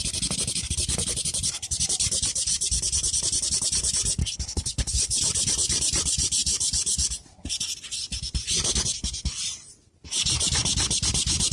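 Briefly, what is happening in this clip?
Yellow felt-tip marker scrubbed rapidly back and forth over paper, a dense scratchy rubbing of quick strokes.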